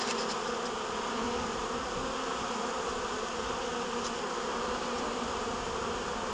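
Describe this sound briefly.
Steady buzzing of many honeybees flying in and out of a hive entrance: busy spring foraging traffic, with foragers returning loaded with pollen.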